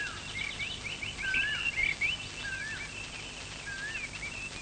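Birdsong over a steady faint hiss: one bird repeats a short wavering whistle four times, about every second and a half, while others chirp at a higher pitch.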